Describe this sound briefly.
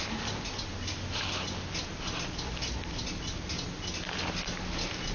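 Cotton-gloved fingers handling an antique book, brushing and rustling against its old paper pages and binding, with small irregular ticks and clicks and a few brief soft rustles.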